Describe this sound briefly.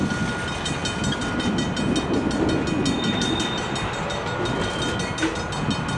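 Freight train tank cars rolling past over the rails: a steady rumble and rattle of wheels and running gear.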